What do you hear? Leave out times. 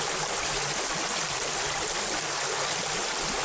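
Shallow stream running over a pebbly bed: a steady rush of flowing water.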